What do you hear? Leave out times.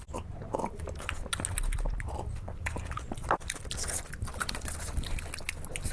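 Close-miked eating sounds: chewing of makki ki roti and sarson ka saag eaten by hand, with many short, sharp mouth clicks throughout. A steady low hum runs underneath.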